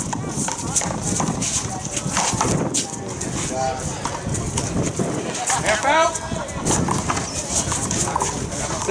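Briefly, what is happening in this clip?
One-wall paddleball rally: solid paddles striking a rubber ball and the ball smacking the concrete wall, a string of sharp, hollow knocks, with short shouts from players and onlookers in between.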